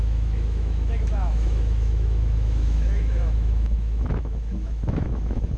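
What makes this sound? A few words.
boat engine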